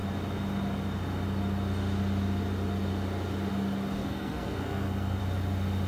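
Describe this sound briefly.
Steady low electrical hum of machinery in a large wire-mesh and rebar workshop, with a faint high whine above it.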